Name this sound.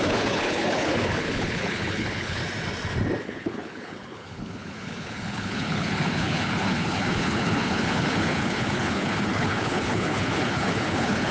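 diesel train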